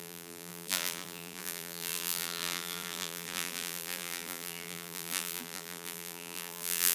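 Hands working cassava starch in a plastic bowl while more starch is poured from a crinkly plastic packet: scattered light rustles and clicks with a few sharper crinkles, about a second in and again near the end. A steady faint hum sits underneath.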